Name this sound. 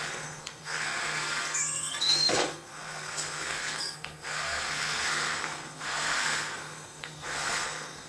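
robot vacuum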